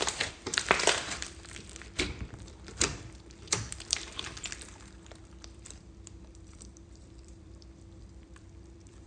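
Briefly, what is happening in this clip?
Clear slime packed with foam beads being squeezed and pressed by hand, crackling and popping in irregular bursts.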